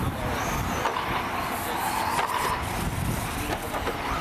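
Electric RC truggies racing on a dirt track, their motors whining up and down in pitch as they accelerate and slow through the corners, over a steady low rumble.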